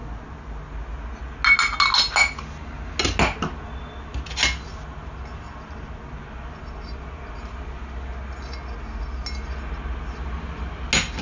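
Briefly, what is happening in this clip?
Metal and porcelain pieces of a Turkish coffee set clinking and knocking as they are handled and set down on a metal tray.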